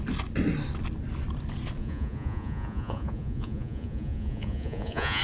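A person slurping and chewing instant cup noodles eaten with chopsticks: a slurp at the start, small wet chewing clicks, and a louder slurp near the end.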